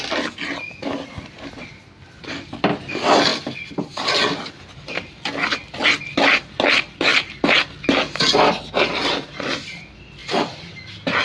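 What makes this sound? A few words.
spoon stirring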